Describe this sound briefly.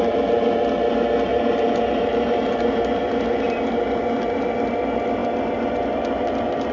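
Lionel O-gauge model freight train running past: a steady whir and rumble of tank cars rolling on three-rail track, mixed with the Legacy SW8 switcher's diesel engine sound, easing off slightly as the train moves on.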